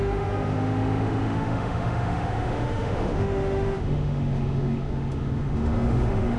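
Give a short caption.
Aston Martin V8 Vantage GT4 race car's V8 engine at racing speed, heard from inside the cockpit: the revs climb and drop back again and again through gear changes and lifts for the corners.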